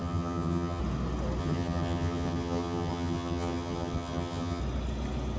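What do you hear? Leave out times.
Aircraft ground power cart's engine running steadily beside a parked airliner-size military jet.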